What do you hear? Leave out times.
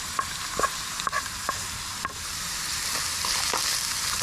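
Diced onion, garlic and carrots sizzling in a small camping pot over a canister gas stove, with a wooden spatula tapping and scraping the pot as it stirs.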